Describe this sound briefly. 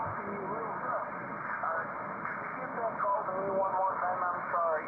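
A weak amateur-radio voice on the 40-metre band (7.268 MHz) coming through a speaker, half-buried in static and hiss.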